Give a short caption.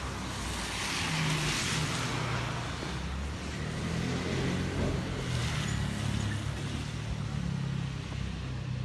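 A car driving slowly along a wet street: low engine hum with tyres hissing on the wet road.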